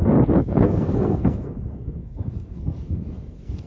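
Wind buffeting the microphone, over the running of a red regional train passing on the track just below.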